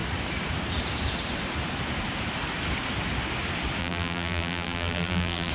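Outdoor creekside ambience: a steady low rumbling rush, with faint short bird notes now and then, a few more of them in the second half.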